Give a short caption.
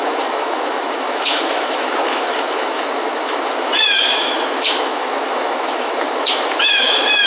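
Several wild birds calling faintly over a steady hiss.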